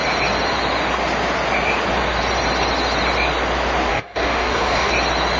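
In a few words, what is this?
background hiss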